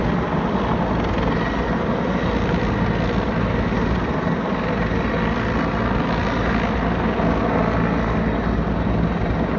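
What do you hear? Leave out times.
Police helicopter circling low overhead: a steady, continuous rotor beat with engine noise, loud throughout.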